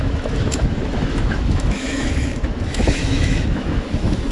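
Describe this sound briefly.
Wind buffeting the microphone of a camera riding on a mountain bike, with steady clicking and rattling from the bike on rough trail.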